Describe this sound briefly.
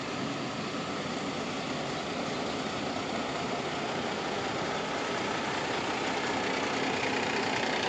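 Heavy diesel engine of a Peterbilt 389 dump truck idling steadily.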